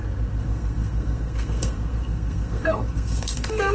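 Trading cards being handled, giving a few faint clicks and rustles over a steady low hum, with a brief quiet vocal sound near the end.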